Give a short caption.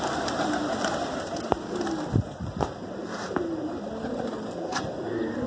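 A flock of domestic pigeons cooing, many short coos overlapping.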